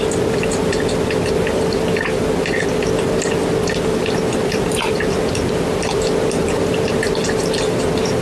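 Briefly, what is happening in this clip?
Mother cat licking and grooming her newborn kittens.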